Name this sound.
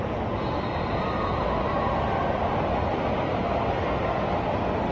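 crowd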